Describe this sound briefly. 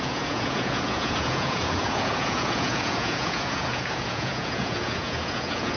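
Several electric model trains running at once on a layout.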